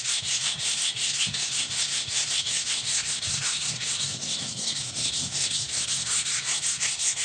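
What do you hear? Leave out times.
Steel kitchen knife blade rubbed back and forth on a wet, cheap 320-grit waterstone.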